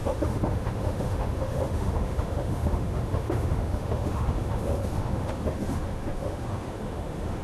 Perugia, Italy - escalator
close miking of the escalator